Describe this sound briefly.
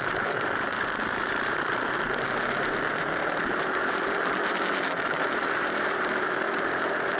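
Motorcycle riding at speed, heard from a camera mounted low on the front fork: a steady rush of wind and road noise, with the engine's note rising and falling underneath.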